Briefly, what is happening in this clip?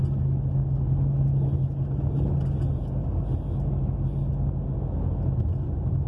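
A heavy truck's diesel engine running at a steady cruise, heard from inside the cab as a low, even drone under road and wind noise.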